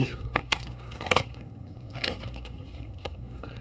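Clear plastic clamshell tray holding an M.2 SSD crackling and clicking as it is handled, with a few sharp clicks in the first second and a half and quieter, sparser ones after.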